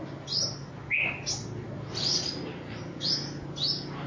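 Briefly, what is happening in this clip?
Sunbird chirping.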